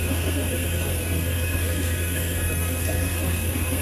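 John Deere tractor's electric fuel priming pump humming steadily as it auto-primes the fuel system, filling freshly changed fuel filters with the bleed screw open.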